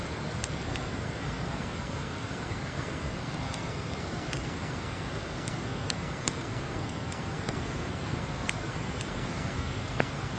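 Wood fire burning in a metal fire pit: irregular sharp crackles and pops, one or two a second, over a steady hiss.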